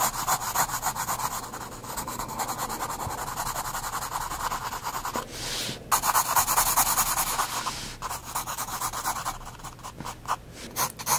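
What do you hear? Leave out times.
9B graphite pencil scratching on sketchbook paper in rapid back-and-forth shading strokes, broken by a few brief pauses.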